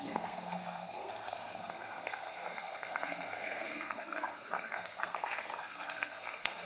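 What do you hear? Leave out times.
Dough discs deep-frying in hot oil in a kadai: a steady sizzle and bubbling, with a few sharp clicks.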